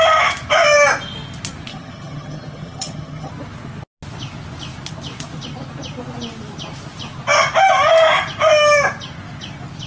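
A rooster crowing twice, about eight seconds apart, each crow a pitched call of several parts lasting about a second and a half. Between the crows come faint light clicks of long beans being snapped by hand.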